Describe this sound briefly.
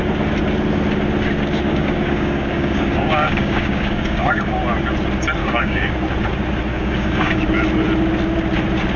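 Goggomobil's small two-stroke twin-cylinder engine running steadily as the car drives along, heard from inside the cabin.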